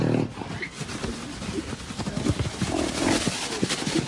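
Arabian stallion: a short, low, throaty vocal sound at the very start, then irregular hoofbeats on sand as it moves about the arena.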